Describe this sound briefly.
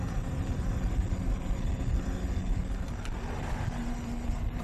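Loud, steady rumbling from a clip-on microphone dangling loose from the rider's coat while an off-road mobility scooter travels along a road, with a few light clicks.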